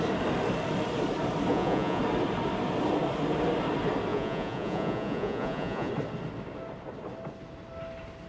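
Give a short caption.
Japanese level crossing warning bell ringing in a steady repeating ding-ding over a Seibu Railway electric commuter train rolling through, its wheels clacking over the rail joints.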